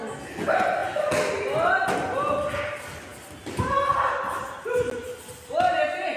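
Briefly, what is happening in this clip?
Taekwondo sparring: kicks thudding against padded chest protectors several times, each with a short, sharp shout from a fighter.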